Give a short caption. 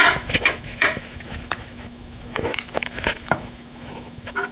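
Surgical instruments and suture being handled on a practice model: irregular light clicks and brief rustles.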